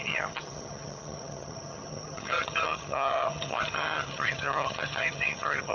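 Voice transmission over a railroad scanner radio, starting about two and a half seconds in, over a steady high-pitched drone of insects.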